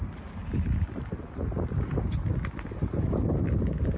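Wind buffeting the microphone: an uneven low rumble that swells and fades, with a few faint ticks.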